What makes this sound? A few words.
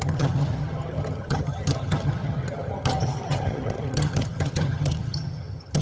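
basketball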